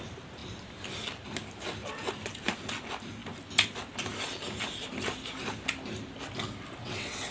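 Two people eating rice and fish curry with their fingers: soft chewing and lip smacks, with many small wet clicks, the sharpest a little past the middle.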